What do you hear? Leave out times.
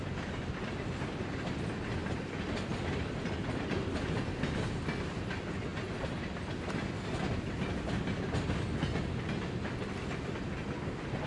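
Freight train of boxcars rolling steadily past, its wheels clicking over the rail joints.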